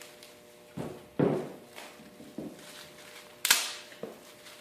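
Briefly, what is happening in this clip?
A handful of sharp wooden knocks and clacks as small pieces of wood and the glue bottle are picked up and set down on the plywood.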